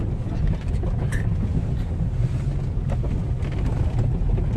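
Car running slowly over a rough, muddy dirt track, heard from inside the cabin: a steady low engine and tyre rumble with a few faint clicks and knocks.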